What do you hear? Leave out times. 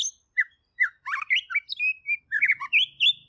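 White-rumped shama (murai batu) singing clear, varied whistled and warbled phrases, separated by short pauses, with sharp clicks in between.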